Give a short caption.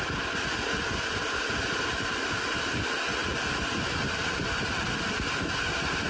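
Cooling fans of a Dell Compellent SCV2020 storage array running steadily: an even whir carrying a few faint steady tones over a rough low rush.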